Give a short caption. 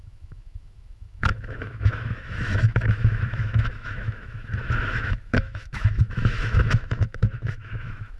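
Snowboard sliding and scraping over snow, with wind and rubbing on an action camera's microphone giving a heavy rumble and frequent knocks.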